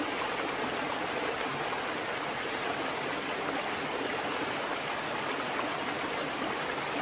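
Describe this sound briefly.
Steady rushing of flowing water, like a stream or waterfall, an even unbroken wash of sound.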